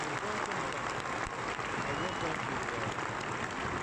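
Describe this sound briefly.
Large concert-hall audience applauding.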